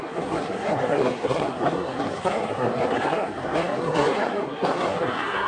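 Loud, continuous din of a small wrestling crowd in a hall, with a shout rising in pitch near the end.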